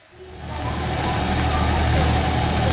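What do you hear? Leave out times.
Outdoor ambience opening after a brief silence.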